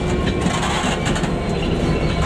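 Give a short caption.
Class 66 diesel locomotive's EMD two-stroke V12 engine running as it moves slowly along with flat wagons, wheels clicking over the rail joints.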